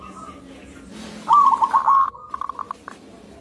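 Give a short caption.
Zebra dove (perkutut) singing: bursts of rapid, rhythmic staccato cooing notes.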